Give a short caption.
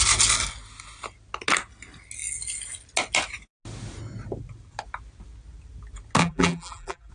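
Small plastic toy containers being handled and opened.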